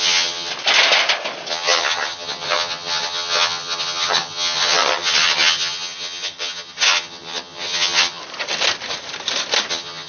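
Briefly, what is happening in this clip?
Crunching and rustling while camping gear and a metal wood-stove chimney pipe are handled in snow, with many short, irregular clicks and knocks.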